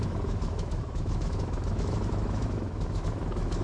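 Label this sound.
airboat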